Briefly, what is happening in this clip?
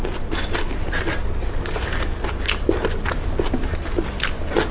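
A person chewing food close to the microphone: irregular crunches and wet mouth clicks, with no steady rhythm.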